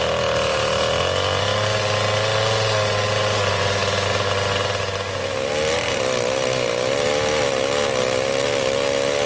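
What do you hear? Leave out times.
An old belt-driven saw bench runs, its circular blade cutting timber.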